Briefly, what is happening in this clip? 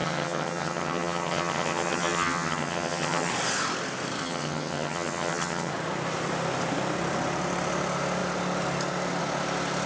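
Motorbike engine running steadily while riding along a town street, with wind and road noise over the microphone and other traffic passing.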